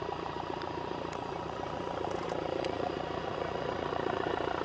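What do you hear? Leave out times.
Bell 429 GlobalRanger twin-turbine helicopter on approach, its rotor beat and turbine sound growing steadily louder as it closes in.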